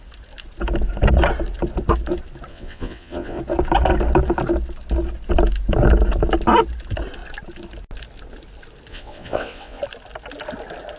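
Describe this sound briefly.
Muffled underwater sound picked up by a diving camera: water rushing and bubbling gurgles that swell in several loud bursts. Later on there are a couple of sharp knocks.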